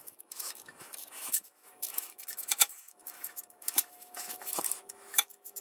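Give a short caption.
Hand tools on metal under a car: irregular sharp clicks, ticks and short scrapes in quick clusters, as a socket and ratchet work at the bolts of a rear motor mount.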